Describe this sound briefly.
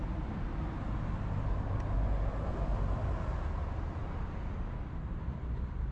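Road traffic.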